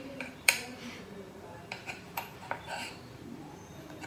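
Kitchen knife clicking against a stone rolling board while cutting rolled dough into strips: a few sharp clicks, the loudest about two-thirds of a second in, then three smaller ones around two to three seconds in.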